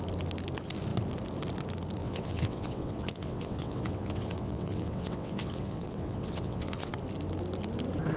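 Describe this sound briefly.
Small gas canister stove burning with a steady low roar under a dense scatter of small sharp ticks and crackles.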